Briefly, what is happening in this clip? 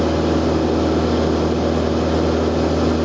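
Cessna 172's piston engine and propeller running steadily at a constant power setting, heard from inside the cabin as a loud, unchanging drone.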